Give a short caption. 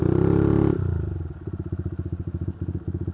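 Motorcycle engine running under way, mostly steady, with two spells where the revs rise and fall.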